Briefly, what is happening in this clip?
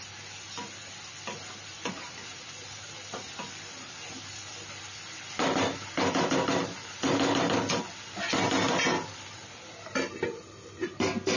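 Chopped mustard greens sizzling in a kadhai while a wooden spatula stirs them, tapping the pan now and then.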